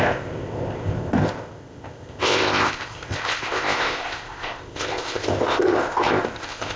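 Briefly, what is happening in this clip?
Frozen food being taken out of a freezer: plastic packaging crinkling and rustling in irregular bursts, with packages and containers set down in sharp thunks, and a freezer drawer being pulled open.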